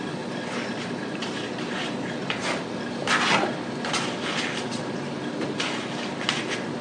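Kittens scampering and pouncing on a hardwood floor and against a fabric play tent: scattered light taps, scuffs and paw clicks, with a louder rustling scramble about three and a half seconds in. A steady low hum sits underneath.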